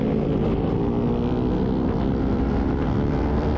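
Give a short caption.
Motorcycle engine running while riding, with a heavy rumble of wind noise.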